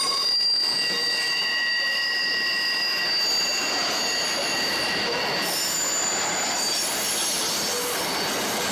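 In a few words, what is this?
train wheels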